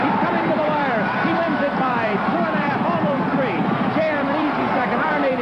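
A horse-race caller's voice calling the stretch run and finish over a cheering grandstand crowd, many voices overlapping at a steady level.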